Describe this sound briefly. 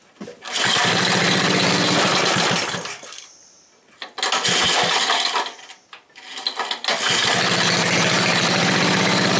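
5-horsepower Briggs & Stratton single-cylinder engine being rope-started after sitting all winter with gas in the tank, primed with carburetor cleaner and on about three-quarter choke.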